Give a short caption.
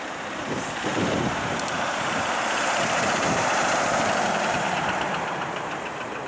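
Engine noise.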